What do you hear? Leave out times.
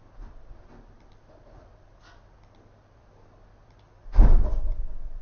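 A few soft clicks and knocks, likely computer mouse clicks.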